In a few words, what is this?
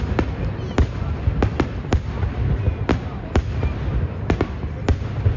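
fireworks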